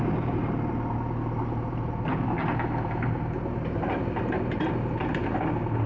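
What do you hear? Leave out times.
JCB backhoe loader's diesel engine running steadily while the machine digs a trench, with several bouts of clanking and scraping. The engine works harder during some of the bouts.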